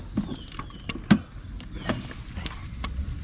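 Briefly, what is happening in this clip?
Irregular taps, knocks and small splashes as a fish trap is handled.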